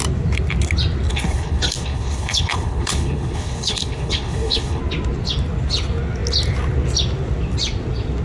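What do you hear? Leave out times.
Grafting tape being stretched and wound tightly around a fresh graft on a fruit-tree branch: a scatter of small clicks and crackles.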